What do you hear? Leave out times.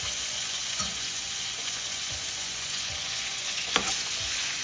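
Marinated pork strips sizzling in hot oil in a nonstick frying pan. Scattered sharp clicks come from metal tongs striking the pan as the strips are turned and more are added.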